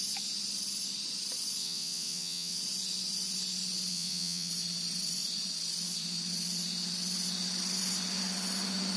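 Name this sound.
engine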